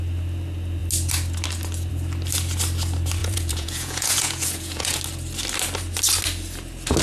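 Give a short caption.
Clear plastic protective wrap being peeled off a new OnePlus 8 smartphone, crinkling and crackling in the hands in short irregular bursts.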